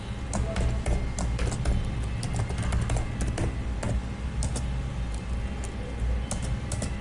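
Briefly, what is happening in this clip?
Typing on a computer keyboard: irregular key clicks and Enter presses in short runs with pauses, over a faint low hum.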